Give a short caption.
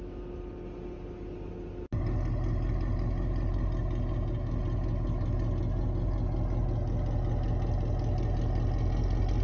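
Dodge Charger's V8 engine idling steadily.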